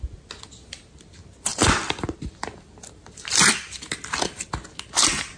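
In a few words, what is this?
slime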